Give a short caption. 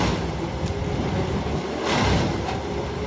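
Bandit Model 250 wood chipper running steadily.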